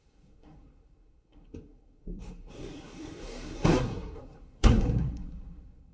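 Cordless drill-driver running for about two and a half seconds, its motor pitch wavering as it drives a screw into a bracket in a sheet-metal cabinet. Near the end comes a single loud knock that rings briefly.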